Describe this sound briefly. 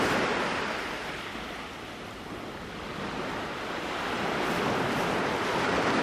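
Small sea waves breaking on a sand-and-pebble beach.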